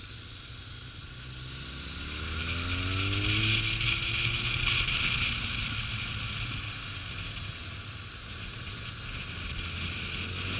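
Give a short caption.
Kawasaki ZRX1200's inline-four engine running on the move, its pitch rising several times as the bike accelerates, over steady wind rush on the microphone.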